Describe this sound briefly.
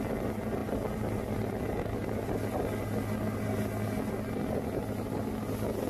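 Motorboat engine running at steady speed with a constant low drone while towing a tube rider, along with the rushing of the boat's wake.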